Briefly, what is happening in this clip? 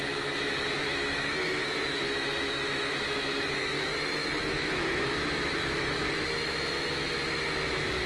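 Syma X5C quadcopter's four small motors and propellers whining loudly, heard from its onboard camera, with several pitches that waver up and down independently as the motors change speed to hold a low hover.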